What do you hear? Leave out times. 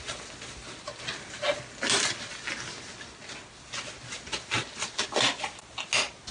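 Blue disposable gloves being pulled onto the hands: a run of sharp snaps and crinkles of the thin glove material, with a few louder snaps scattered through.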